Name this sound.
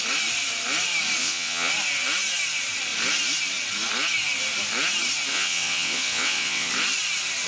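motorcycle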